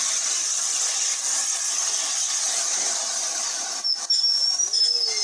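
A4 steam locomotive 60007 hissing steam steadily as it backs slowly onto its train. About three and a half seconds in, a high, sharp squeal sets in, with a lower wavering tone under it.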